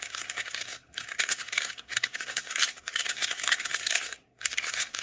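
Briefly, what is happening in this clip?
MoYu RS3M 2020 magnetic 3x3 speedcube being turned fast.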